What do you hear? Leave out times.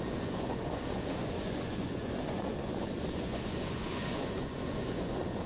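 Steady wind rush and low rumble on the microphone of a camera carried by a rider in motion, with a faint steady high whine underneath.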